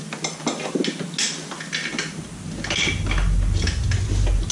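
Light clicks and rattles of a wiring harness and plastic engine-bay parts being handled as the wire is fished down behind a car engine. A low rumble swells through the second half.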